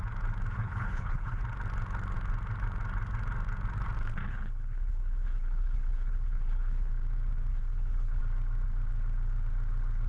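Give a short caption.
A Luscombe light aircraft's piston engine idling steadily, propeller turning slowly.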